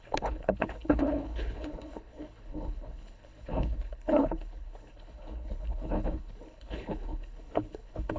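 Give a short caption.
Underwater handling noise: irregular sharp clicks and knocks with a steady low rumble and water sloshing, louder in a few uneven surges, as a speared fish is gripped and worked along the spear shaft.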